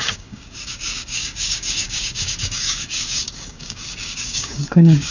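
A small, nearly dry Distress ink pad rubbed directly along the edge of paper in quick repeated strokes, about three a second, giving a dry scratchy rubbing.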